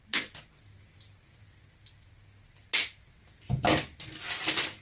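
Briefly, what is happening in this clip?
Sharp snaps and clicks of hand wire cutters and strippers cutting and trimming insulated electrical wire, mixed with tools knocking on a wooden desktop and the rustle of handled wire.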